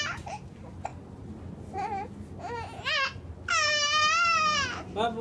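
Infant crying and fussing in high-pitched, wavering wails: short cries about one and a half and two and a half seconds in, then a longer cry of about a second about three and a half seconds in.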